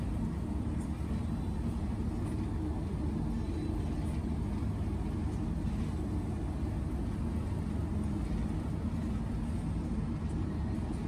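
Campervan driving along the road: steady engine and road noise, a continuous low rumble with a faint hum.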